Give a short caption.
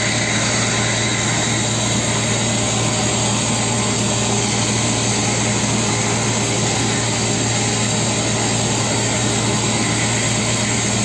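Truck-mounted spray-injection pothole patcher running: its engine and blower make a loud, steady drone with a low hum while air and stone chips blast from the hose nozzle onto the road.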